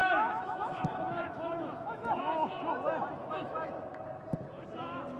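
Men's voices shouting across a football pitch with no crowd noise: one long high-pitched call at the start, then shorter shouts that grow fainter.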